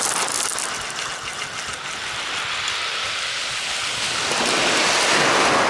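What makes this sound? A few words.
waves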